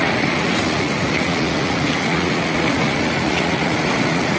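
Steady rushing outdoor noise with no distinct events, only a faint tick about one and a half seconds in.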